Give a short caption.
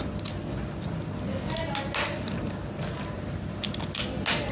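Plastic LEGO bricks clicking and clacking as they are handled and snapped together: sharp single clicks at uneven intervals.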